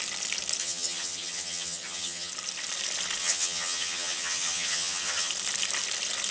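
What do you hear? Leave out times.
Flour-breaded chicken pieces deep-frying in hot oil in an electric deep fryer.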